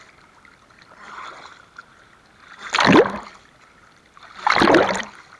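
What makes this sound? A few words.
water splash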